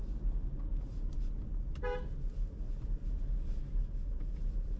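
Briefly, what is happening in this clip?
Car on the road: a steady low rumble of engine and tyres.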